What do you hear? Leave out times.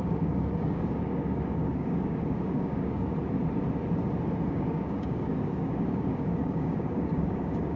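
Steady, low, even drone of aircraft cabin noise at cruising altitude: engine and airflow noise heard from inside the cabin.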